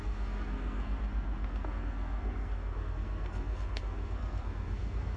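Wind buffeting the microphone: a loud, fluttering low rumble.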